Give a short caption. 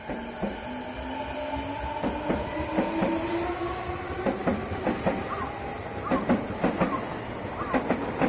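Odakyu electric commuter train pulling out and accelerating away.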